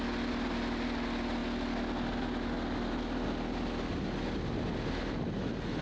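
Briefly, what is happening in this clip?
Speedboat engine running at a steady pitch, heard from on board, with the rush of wind and water.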